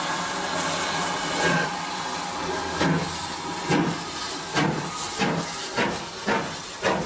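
Steam locomotive hissing steam, then starting away: exhaust chuffs begin about one and a half seconds in and come steadily quicker, from about one a second to over two a second, as the engine gathers speed.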